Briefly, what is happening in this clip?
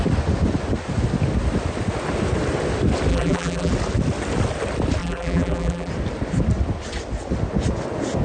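Surf breaking and washing up the beach, with wind on the microphone.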